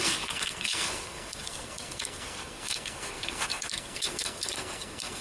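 Irregular sharp clicks as .22 Long Rifle cartridges are pressed one by one into a Henry AR-7 survival rifle's magazine by hand.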